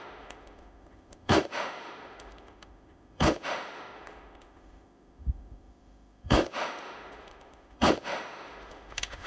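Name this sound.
pistol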